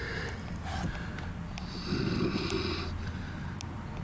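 Soft breathing close to the microphone, with two audible exhalations, one at the start and a longer one about two seconds in, over a steady low hum.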